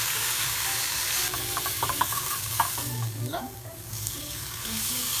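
Marinated beef steak sizzling in a hot, oil-free hard-anodized nonstick frying pan, with a few light clicks and scrapes of the utensil on the pan as the steak is turned. The sizzle thins for about a second past the halfway point while the meat is lifted, then picks up again.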